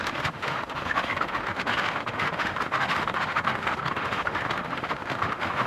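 Motorboat under way on a river: a steady rush of engine and water noise.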